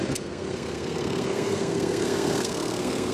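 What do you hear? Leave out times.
Small go-kart engines buzzing as the karts lap the circuit. The pitch rises and falls gently with the throttle through the turns.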